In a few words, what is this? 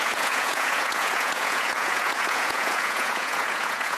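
audience applause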